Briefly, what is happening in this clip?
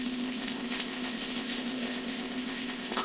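Skinless longganisa sausages frying in oil in a nonstick pan: a steady sizzle with fine crackling, over a steady low hum.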